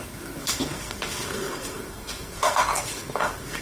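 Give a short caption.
Camera gear handled in gloved hands.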